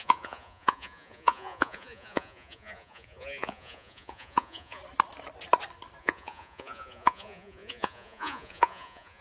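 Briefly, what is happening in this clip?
Pickleball rallies.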